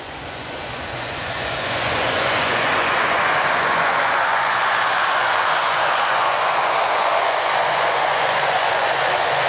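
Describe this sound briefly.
ATR 72-500's twin Pratt & Whitney PW127 turboprop engines and propellers, loud as the aircraft comes in to land and rolls past on the runway.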